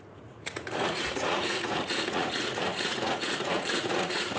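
Plastic vegetable chopper chopping cabbage, onion, ginger, green chillies and garlic: a fast, rhythmic whirring rattle that starts a little under a second in.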